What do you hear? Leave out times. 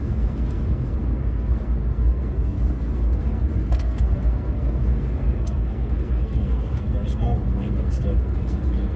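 Steady low road and engine rumble heard inside the cabin of an Infiniti Q50 Red Sport 400, with its twin-turbo 3.0 V6, cruising on a snow-covered highway. A few faint clicks sound now and then.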